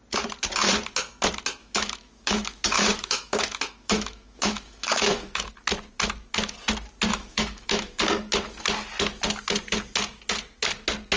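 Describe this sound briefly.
Computer keyboards and other computer hardware played as percussion: rhythmic clatter of keys and clicks in a steady groove.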